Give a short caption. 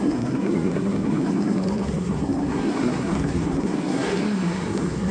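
Newly built 89 ci Harley-Davidson Evolution V-twin stroker in a 1993 FXR idling steadily.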